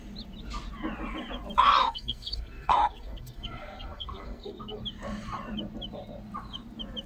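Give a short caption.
A mother hen clucking over her chicks, mixed with the chicks' high peeping.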